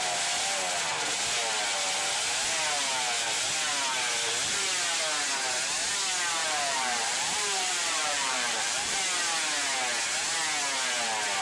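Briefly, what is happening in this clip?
Montesa 250 racing motorcycle's two-stroke single-cylinder engine running and being blipped.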